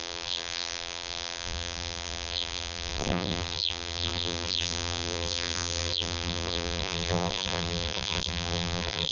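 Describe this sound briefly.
Birds chirping over a steady low hum.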